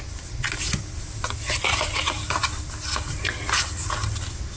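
Oracle cards being slid off the front of a hand-held deck one after another: faint, irregular card clicks and rustles.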